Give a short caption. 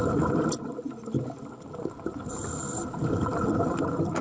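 Scuba diver breathing through a regulator underwater.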